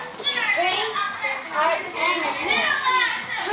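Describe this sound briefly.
Many children's voices talking and calling out at once, overlapping chatter with no single clear speaker.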